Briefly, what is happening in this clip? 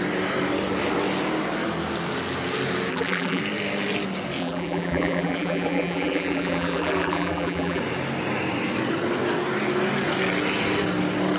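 Engines of several super trucks racing around the oval and passing close by one after another, each truck's engine pitch rising and falling as it goes past.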